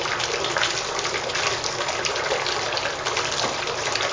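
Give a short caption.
Water running steadily from a tap into a bathtub.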